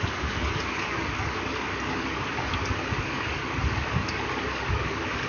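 Thin mutton curry gravy simmering in a steel pan: a faint, steady bubbling hiss, with a steel spatula stirring through it.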